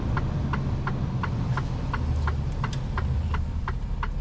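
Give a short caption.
Mercedes-Benz Actros truck's diesel engine and road noise inside the cab while driving, a steady low rumble.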